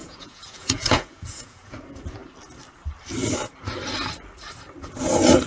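Two sharp taps about half a second in as paper and a plastic ruler are set down on a table, then a pen scratching along the ruler in two short strokes.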